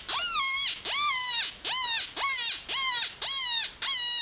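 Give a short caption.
Predator call sounding a rabbit distress call.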